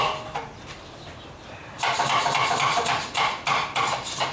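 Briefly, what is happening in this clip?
Hand-cranked winch of a panel lift ratcheting.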